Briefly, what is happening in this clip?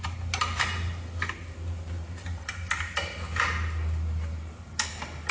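Hand wrench ratcheting and clinking on metal as bolts holding a hydraulic control valve bracket are tightened: sharp, irregular clicks in short runs with pauses between them.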